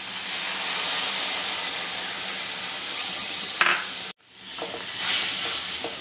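Milk sizzling as it is poured into a hot stainless steel pan of crumbled paneer and powdered sugar, a steady hiss. About four seconds in, a wooden spatula starts stirring and scraping against the pan while the sizzle goes on.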